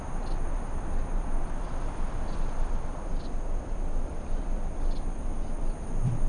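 Outdoor ambience: a steady high insect drone over a low hum and faint hiss, with a few faint soft ticks scattered through it.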